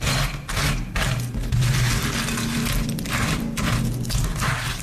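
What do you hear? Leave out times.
Silicone spatula stirring broken biscuits, banana and yogurt in a glass bowl: irregular scraping and crunching strokes, one after another.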